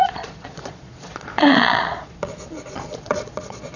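Pen scratching on a paper lyric sheet in faint scattered strokes, with one short voiced sound, a hum or murmur falling in pitch, about one and a half seconds in.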